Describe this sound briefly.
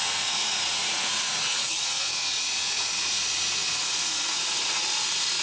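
Angle grinder working steel under load: a steady, loud abrasive hiss, with the motor's pitch wavering as it is pressed into the metal.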